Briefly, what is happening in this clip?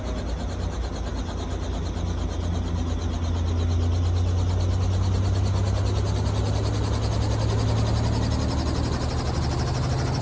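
Robinson R44 Raven I helicopter running on the ground, heard from inside the cabin: its six-cylinder Lycoming piston engine gives a steady low drone with rapid pulsing.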